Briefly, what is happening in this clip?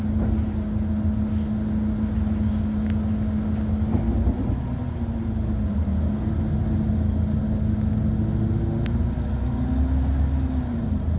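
Inside a ZAZ city bus under way: a steady low rumble with a droning tone that dips and rises several times as the bus slows and speeds up, and a few short rattles.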